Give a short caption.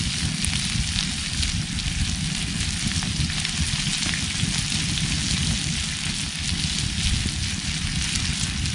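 Steady road noise from a car driving on a wet, snowy road: tyres hissing over a low rumble.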